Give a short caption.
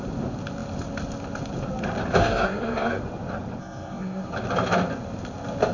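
Volvo tracked excavator's diesel engine running steadily as the bucket and thumb push into brush.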